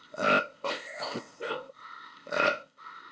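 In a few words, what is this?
human voice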